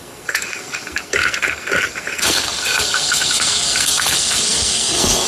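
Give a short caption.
Small plastic clicks and rattles as the toy train and its tender are handled and set on the track.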